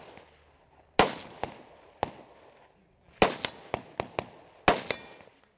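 Rifle shots fired in a practical shooting stage: four loud shots spaced about one and a half to two seconds apart, each followed by a fading echo, with several fainter sharp cracks in between.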